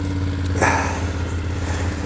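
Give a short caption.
2024 BMW F800 GS's 895 cc parallel-twin engine starting and settling into a steady idle.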